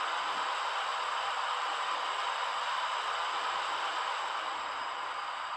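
Oil-cooler fan sound of the ESU sound decoder in a Märklin H0 Crocodile (Ce 6/8) model locomotive, played through the locomotive's small speaker: a steady rushing fan whoosh that eases off slightly near the end.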